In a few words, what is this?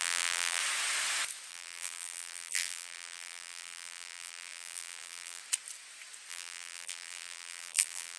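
wood snapping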